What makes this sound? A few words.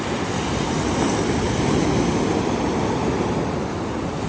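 ocean waves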